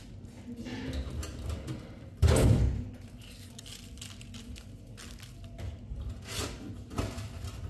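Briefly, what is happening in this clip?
Halved raw chickens being turned over in salt inside a plastic bag on a metal tray: the bag crinkles and rustles, with a few heavy thuds as the meat is flipped.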